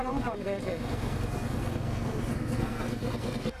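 Busy market ambience: voices of people talking and calling in the crowd over a steady hum of vehicle traffic. It cuts off sharply near the end.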